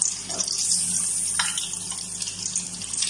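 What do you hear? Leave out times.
Oil sizzling steadily in a stainless steel frying pan as moringa-and-egg omelette patties fry, with a few light clicks of a metal spatula against the pan.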